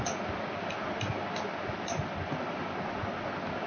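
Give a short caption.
Light, scattered clicks of a computer keyboard and mouse over a faint steady hiss.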